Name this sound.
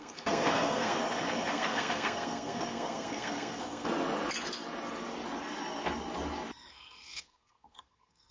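blade quenching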